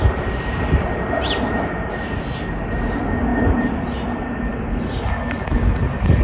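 Low, uneven rumble of a Swiss Airbus A220-100 jet airliner passing high overhead on its Pratt & Whitney PW1500G geared turbofans, with a few short bird chirps over it.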